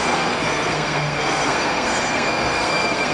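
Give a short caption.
Moscow Metro train running through the station, a loud steady rumble of wheels on rails with a high whining squeal.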